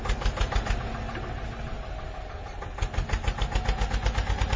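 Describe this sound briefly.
Tractor engine running with a steady, fast thudding beat.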